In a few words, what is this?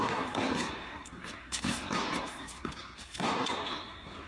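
tennis ball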